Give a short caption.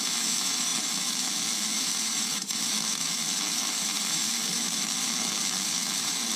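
Wire-feed (MIG) welding arc laying a bead on steel: a steady, continuous crackling hiss.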